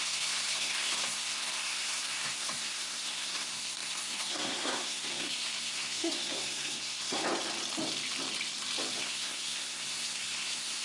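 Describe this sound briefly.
Whole striped surgeonfish frying in oil in a wok.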